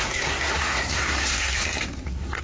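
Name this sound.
water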